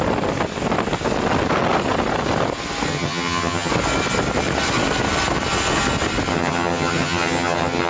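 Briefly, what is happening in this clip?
Honda Varadero 125 motorcycle on the move, its small V-twin engine running under heavy, steady wind rush on the bike-mounted microphone.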